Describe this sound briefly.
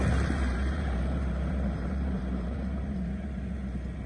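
Iseki four-wheel-drive compact tractor's diesel engine running as it drives around, with its engine note shifting up and down a few times.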